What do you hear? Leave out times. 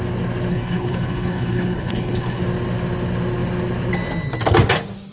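Microwave oven running with a steady hum.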